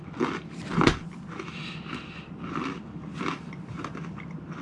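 A person chewing a butter toffee pretzel: a loud crunch about half a second in, then steady crunching at about two chews a second.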